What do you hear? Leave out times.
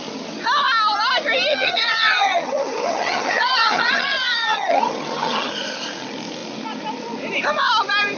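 A pack of quarter midget race cars' small Honda engines running on the oval, rising and falling in pitch as the cars take the corners, with people shouting and talking in the stands.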